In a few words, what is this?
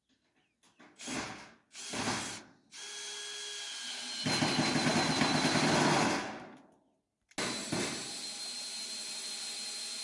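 cordless drill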